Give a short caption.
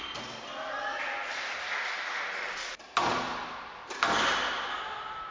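Squash rally.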